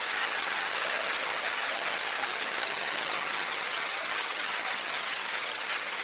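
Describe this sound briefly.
Theatre audience applauding.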